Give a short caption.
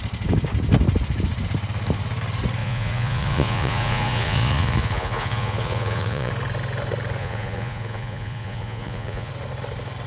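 2019 Honda Rancher TRX420 ATV's 420 cc single-cylinder four-stroke engine running.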